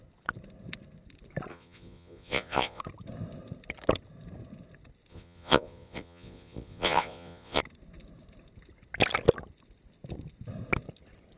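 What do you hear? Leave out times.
Water sloshing and splashing in irregular surges.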